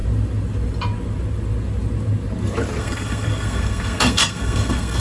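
Paneer and spinach curry simmering in a frying pan, bubbling more audibly from about halfway through, over a steady low hum. Two short clatters near the end.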